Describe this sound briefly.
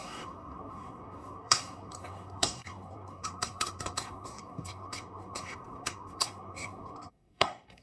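Metal spoon clinking and scraping against a salad bowl as the salad is tossed: a run of irregular sharp clinks over a steady hum with a thin high whine from an oven running.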